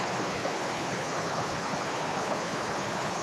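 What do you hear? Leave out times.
Waterfall: water cascading over a stepped dam wall and rocks into a pool, a steady rushing noise.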